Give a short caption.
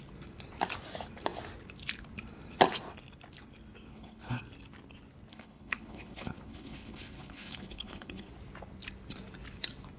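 Close-miked chewing of a mouthful of instant noodles: wet mouth smacks and clicks at irregular intervals.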